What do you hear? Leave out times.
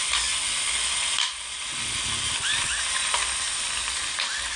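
Small plastic gearmotors of a two-wheeled robot whirring steadily as it drives over a tile floor, with scattered sharp clicks.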